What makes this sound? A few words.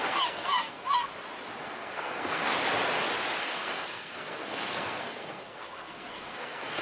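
ocean waves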